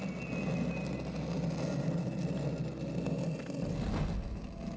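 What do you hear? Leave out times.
Heavy stone floor slab grinding as it slides aside to open a hidden passage.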